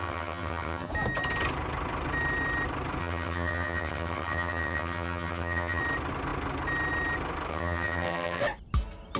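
Vehicle reversing alarm beeping about once a second over a steady engine drone. Near the end a louder short sound breaks in, then the drone cuts off.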